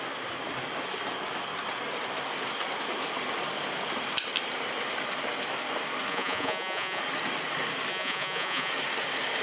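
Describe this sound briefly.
Model trains running on the layout.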